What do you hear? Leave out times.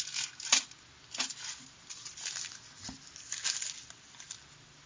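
Small plastic packet of Swarovski bicone beads crinkling in a run of short bursts as it is handled.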